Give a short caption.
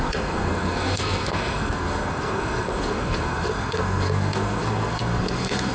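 Small metal and plastic parts of an old Panasonic tube video camera clicking and tapping as it is taken apart with a small screwdriver: irregular light clicks.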